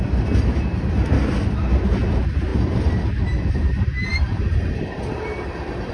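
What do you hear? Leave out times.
Freight train's tank cars and hoppers rolling past on steel wheels: a steady rumble of wheels on rail with a few brief, faint high squeaks.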